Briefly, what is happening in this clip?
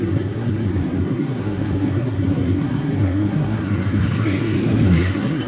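Air compressor running steadily, pumping air into a refrigerator's sealed system to pressurize it for a leak test while the pressure climbs toward 175 psi.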